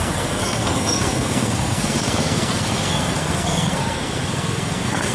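Motorcycle engine running steadily while riding, under a constant rush of road and wind noise.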